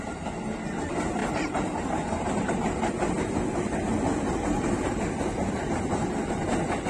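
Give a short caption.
KRL Commuterline electric multiple-unit train passing close by, its wheels clattering over the rail joints.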